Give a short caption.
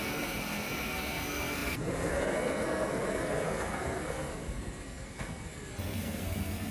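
Automatic fabric-cutting machine running in a garment factory: a steady machine noise with a low hum.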